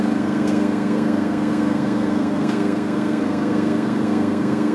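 Vacuum pump of a Velashape-type body contouring machine running with a steady buzzing hum as the suction handpiece works the skin, with a couple of faint clicks.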